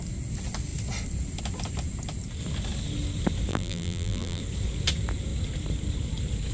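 Outdoor night ambience: insects drone steadily on one high thin note, a little louder near the end, over a low rumble, with scattered faint clicks and crackles.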